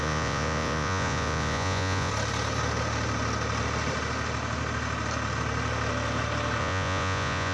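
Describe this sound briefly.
Swaraj 855 FE tractor's three-cylinder diesel engine running under load as it pulls a rotavator through wet paddy mud.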